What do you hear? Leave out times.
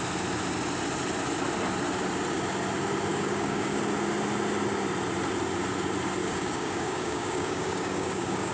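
Cat 330B hydraulic excavator's diesel engine running steadily under working load, its note shifting slightly up and down as the demolition grapple moves.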